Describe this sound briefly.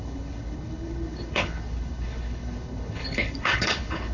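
Metal tools clinking and knocking against a steel table as a die grinder and an adjustable wrench are handled. There are a few sharp clinks.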